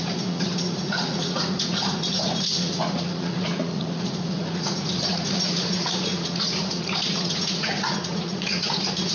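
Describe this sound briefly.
An American bulldog's faint mouth noises: a scatter of small wet clicks and smacks as he stands with his head down. A steady low electrical hum runs underneath.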